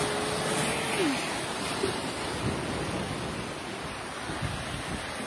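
Sea waves washing and breaking over shore rocks, a steady rush of surf. A brief held hum sounds over it for the first second and a half, dropping away at its end.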